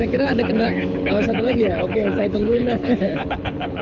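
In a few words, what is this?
racing motorcycle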